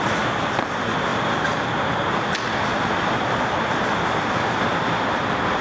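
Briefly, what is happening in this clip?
Steady city traffic noise at a constant level.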